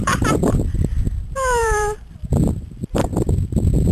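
A voice gives one short drawn-out call that falls in pitch about one and a half seconds in, over uneven knocks and a low rumble.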